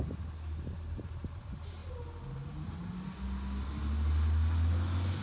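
Garbage truck engine running at idle, with a few thuds early on and a short air hiss about one and a half seconds in. Then it revs up louder from about halfway through.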